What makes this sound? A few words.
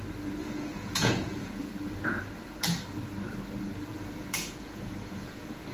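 clicks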